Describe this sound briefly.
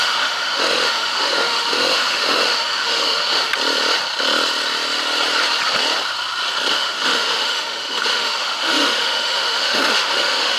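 KTM 350 EXC-F enduro bike's single-cylinder four-stroke engine running under way, its note rising and falling with the throttle, with frequent knocks and rattles from the bike over rough ground.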